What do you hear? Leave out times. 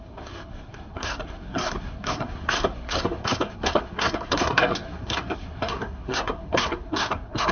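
Ratchet wrench with an extension clicking as it is swung back and forth, loosening a running-board bracket bolt.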